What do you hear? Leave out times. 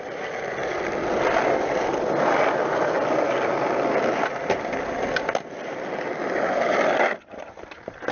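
Skateboard wheels rolling over concrete and asphalt, with scattered sharp clacks of the board, in a string of short clips that start and stop abruptly.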